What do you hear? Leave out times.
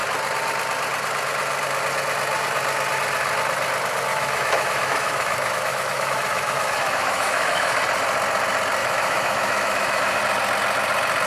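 Diesel engine of a New Holland tractor running steadily while its front loader works.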